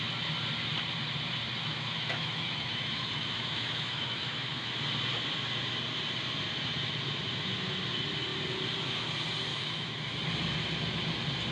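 Large band saw running steadily with a log being fed through it for cutting.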